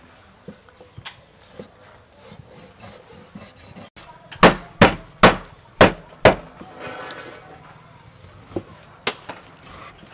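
Meat cleaver chopping raw pork on a thick round wooden chopping block: five hard chops in quick succession, about two a second, near the middle. Lighter knocks of the blade on the wood come before and after.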